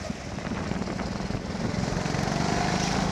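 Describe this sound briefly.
Go-kart engine running on track, heard from on board, its pitch rising and falling as the kart brakes and accelerates through corners, with wind noise on the microphone.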